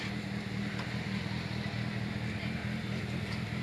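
A small engine or motor running steadily with an even low hum, under faint background voices.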